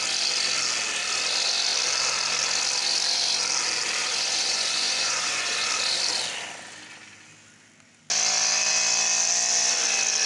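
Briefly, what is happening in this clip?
Brush cutter with a nylon line head running at high speed while cutting grass, its engine pitch wavering up and down, with a high hiss from the spinning line.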